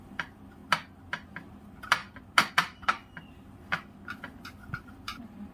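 Irregular light clicks and taps, a dozen or so with the loudest in the middle, from a hand mashing and kneading gulab jamun dough on a plate.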